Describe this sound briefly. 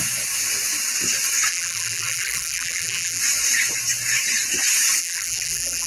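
Liquid poured from a plastic measuring pitcher into a skillet of onions.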